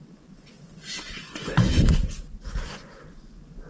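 Rustling of hands handling carved wooden pieces, with a dull knock about two seconds in as a hand-carved wooden beer mug is set down on a wooden floor.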